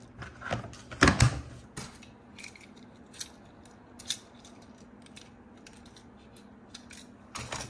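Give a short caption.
Plastic toys and their packaging being handled.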